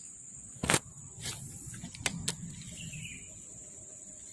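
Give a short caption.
Birds chirping a few times over a steady high insect drone. There are several sharp clicks from handling a spinning fishing reel and rod.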